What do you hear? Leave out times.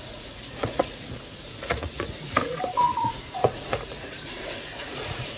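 Handling noise of a bare circuit board and its flat ribbon cable being picked up and turned over in a cardboard box.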